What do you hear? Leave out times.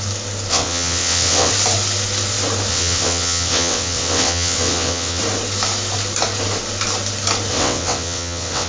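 Chopped onion frying in hot groundnut oil with mustard seeds and cumin in a kadai, a steady sizzle.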